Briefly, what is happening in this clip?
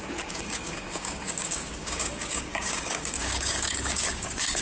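Rottweiler puppy licking ice cream out of a small cup: rapid, irregular wet lapping clicks, the cup shifting against the tiled floor now and then.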